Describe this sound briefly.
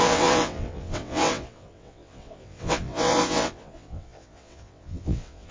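Powered hedge trimmer cutting a hedge in short bursts.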